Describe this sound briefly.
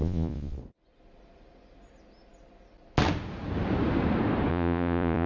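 Explosive demolition of a tall steel gasholder tower.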